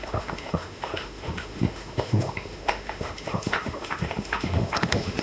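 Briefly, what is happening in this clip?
French bulldog licking peanut butter off a silicone lick mat.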